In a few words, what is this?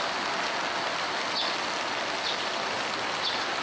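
rain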